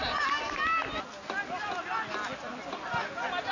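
Several people's voices shouting and calling across a football pitch, overlapping one another, loudest about half a second in, with a few short sharp knocks among them.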